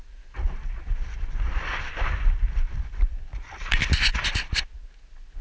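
Footsteps scrambling up a loose, dusty rock trail: boots scraping and crunching on grit, with rumble from wind and rubbing on the microphone. Near the end comes a quick run of about seven sharp clicks.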